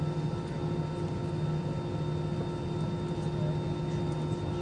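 Steady cabin noise of an Airbus A320-214 taxiing: its CFM56-5B engines at idle thrust with the air-conditioning packs running, a low drone with a few steady humming tones above it.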